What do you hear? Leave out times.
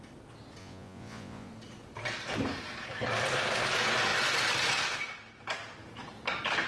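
Metal tool clanks and sharp knocks while a new front engine mount is worked into place, the engine jacked up slightly so the mount will seat.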